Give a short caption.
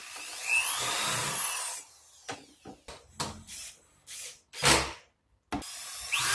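Cordless drill-driver driving screws into MDF cabinet panels in about ten short runs, the motor's pitch rising and falling as each screw goes in, with brief pauses between runs.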